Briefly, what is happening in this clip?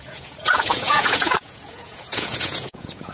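Short, cut-together bits of farm-animal calls, with hard breaks between them.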